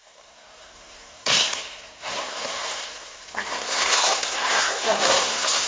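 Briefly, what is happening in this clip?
Wild Asian elephant wading out of muddy shallow water, its legs splashing and sloshing, with leaves and branches rustling as it pushes into the bankside bushes.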